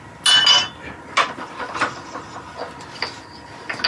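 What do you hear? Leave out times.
Turned wooden leg pieces and metal lathe parts being handled.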